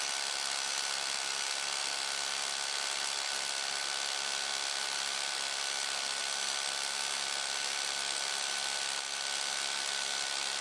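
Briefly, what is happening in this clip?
Power drill running steadily as a masonry bit bores into a block of rock.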